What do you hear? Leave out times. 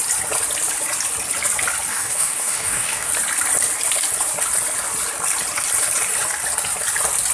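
Heavy rain falling on flooded ground, the drops splashing into standing water: a steady rushing hiss dotted with countless small splashes.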